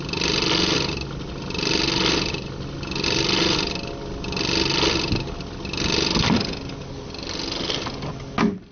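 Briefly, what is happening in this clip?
1976 Magnavox console record changer turning with the stylus resting on the bare platter.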